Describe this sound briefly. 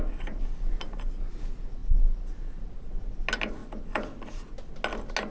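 Steel Ferguson spanner being fitted onto the filler bung of a Ferguson TE20's transmission housing and lifted off again: sharp metal clicks and clinks in several clusters.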